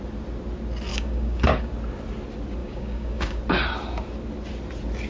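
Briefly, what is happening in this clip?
Hands handling and arranging fabric pieces and a paper template on a padded work surface: soft rustling with a few short sharp clicks.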